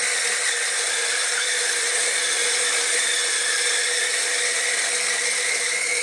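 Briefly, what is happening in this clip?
Latina 600N (Feima 600N) electric coffee grinder switched on and grinding a 20 g dose of beans at its coarse French-press setting.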